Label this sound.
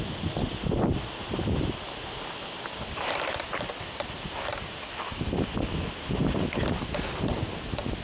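rustling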